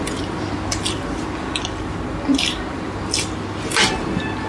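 Chewing and wet mouth noises of masala dosa being eaten by hand: a scatter of short, soft clicks, the sharpest about four seconds in.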